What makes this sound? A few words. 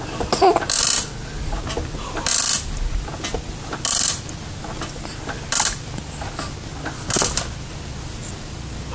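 baby swing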